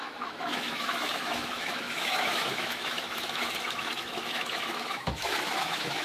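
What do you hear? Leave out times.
Water poured from a bucket into a fish tank, splashing and gurgling into the water.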